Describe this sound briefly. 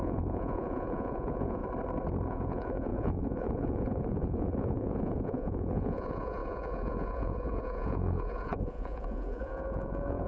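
Ride noise from a camera mounted on a moving bike: steady road rumble and wind on the microphone, with a steady drone underneath.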